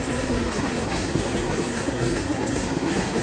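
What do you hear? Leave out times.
Empty coal cars of a CSX freight train rolling steadily past, their steel wheels clacking over the rail joints with a continuous rumble.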